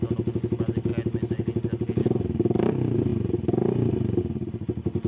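Motorcycle engine idling through a freshly installed SC Project slip-on silencer, with an even putting beat. About halfway through it is revved up briefly and falls back to idle.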